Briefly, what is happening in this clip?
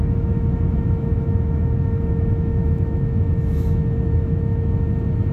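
Cabin noise in an Airbus A319-132 on approach to land: a steady roar of airflow and its IAE V2500 turbofan engines, with a steady hum tone over it. A few faint ticks come through now and then.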